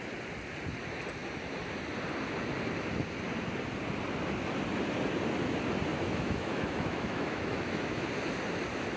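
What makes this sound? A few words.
ocean waves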